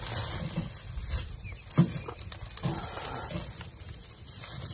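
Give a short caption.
Food being turned on a wire camp grill: a few soft knocks and clinks of the utensil against the grill, over a steady uneven hiss.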